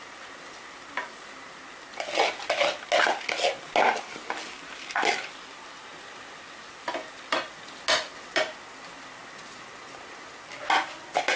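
A metal spoon scraping and clinking against a frying pan as soaked rice is spread in an even layer. The scrapes come in a few short clusters with quiet gaps between them.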